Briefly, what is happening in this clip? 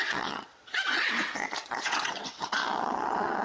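A Pomeranian growling and yapping over and over.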